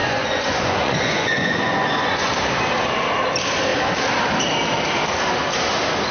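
Badminton rally: a string of sharp racket strikes on the shuttlecock at irregular intervals, mixed with short squeaks of court shoes on the floor, over steady background noise.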